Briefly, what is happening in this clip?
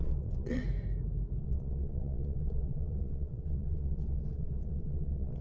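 Steady low rumble of a car's interior with the engine running.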